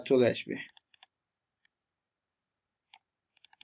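Short, sharp computer mouse clicks, a few spaced out and then a quick run of four or five near the end, as text in a web form field is clicked and selected.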